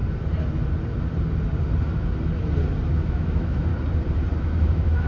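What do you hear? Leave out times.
Leyland Atlantean AN68 double-decker bus under way.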